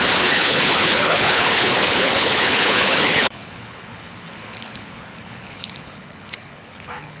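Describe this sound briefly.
Falling water rushing steadily.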